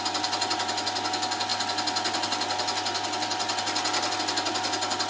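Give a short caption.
Milling machine running steadily with a steady low hum and higher whine from its drive, spinning a shop-made single-point cutter (a 6 mm high-speed steel bit in a cross-drilled bar) as it is fed down into a block of wood.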